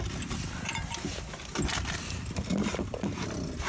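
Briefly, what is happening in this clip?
Irregular metallic clinks and knocks of hand tools on metal as the three top-mount bolts of the front strut are worked loose.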